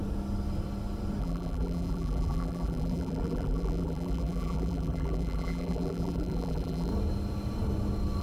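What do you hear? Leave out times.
Queensland Rail EMU electric train heard from inside the carriage while running: a steady rumble of wheels on rail with a constant hum, and short high wheel squeals now and then.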